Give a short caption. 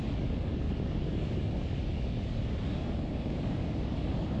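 Ocean surf breaking offshore and washing up a sandy beach, with wind buffeting the microphone as a steady low rumble beneath it.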